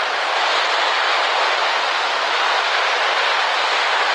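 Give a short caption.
Small waves breaking and washing up a sandy beach, with wind rustling through palm fronds.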